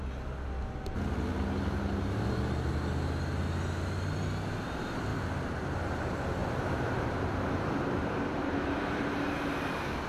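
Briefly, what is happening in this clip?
Road traffic: a motor vehicle engine accelerating.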